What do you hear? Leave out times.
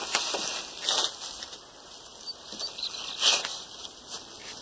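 A fishing net being flung and shaken out over wooden drying poles, swishing and flapping in irregular bursts.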